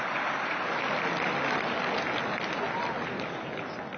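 Large audience applauding, the clapping easing off near the end.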